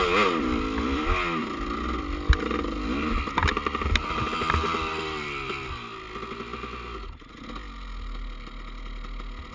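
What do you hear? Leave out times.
Enduro dirt bike engine revving up and down again and again as the bike is ridden over a rough trail, with knocks and clatter from the bike over the bumps.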